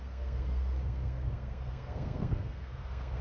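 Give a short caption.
Pontoon boat's motor running steadily as the boat cruises, a low drone under wind noise on the microphone and the rush of water along the hull.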